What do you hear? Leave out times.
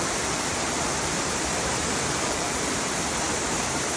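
Water of a rocky mountain stream rushing over boulders and rapids.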